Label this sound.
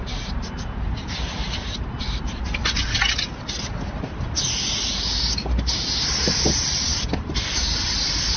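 spray can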